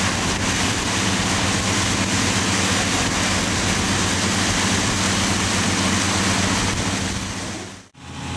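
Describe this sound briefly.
Pump engine running steadily, with water gushing out of the discharge hose.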